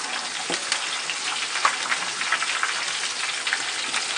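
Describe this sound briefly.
Chopped garlic, green chillies and curry leaves sizzling in hot oil in a metal pot, with a steady crackle of small pops, stirred with a wooden spatula.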